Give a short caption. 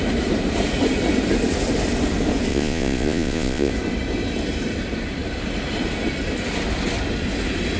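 Freight train passing close by: its cars' steel wheels run steadily over the rails in a continuous loud rumble.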